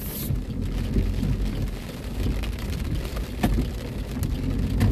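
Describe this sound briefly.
Heard from inside a car driving through heavy rain: a steady low rumble of engine and tyres on the wet road, with the hiss of rain on the car.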